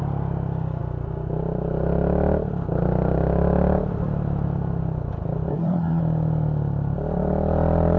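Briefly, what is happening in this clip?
Motorcycle engine under hard acceleration.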